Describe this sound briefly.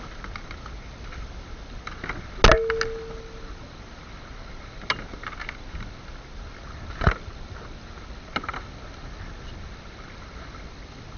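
Sailing kayak on choppy sea: a steady wash of water against the hull with wind.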